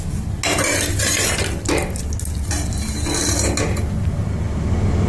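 A metal ladle knocking and scraping against the inside of an aluminium pressure cooker while stirring thick chickpea curry. A sharp knock about half a second in is the loudest sound, followed by scraping and a few lighter clinks.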